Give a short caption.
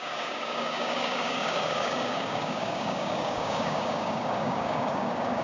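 Road train engine and tyre noise. A distant truck is heard through gusty wind on the microphone.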